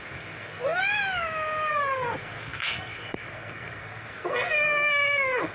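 Kitten meowing: two long, drawn-out meows, each rising briefly and then sliding down in pitch. A sharp click falls between them and is the loudest moment.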